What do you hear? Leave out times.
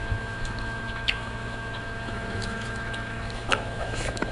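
Eating sounds of two people chewing grilled chicken and rice eaten by hand, with scattered small clicks and smacks, over a steady background hum.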